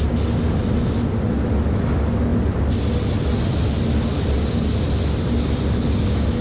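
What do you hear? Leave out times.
HVLP-style gravity-feed spray gun hissing as it sprays clear coat onto a car bumper.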